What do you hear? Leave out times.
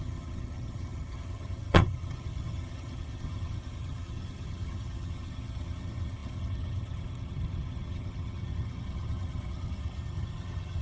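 Suzuki Swift's 1.2-litre K12B four-cylinder petrol engine idling steadily.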